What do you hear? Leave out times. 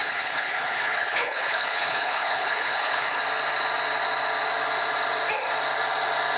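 Motor of a water pump running steadily, with a dog giving short barks now and then, about a dozen over the stretch.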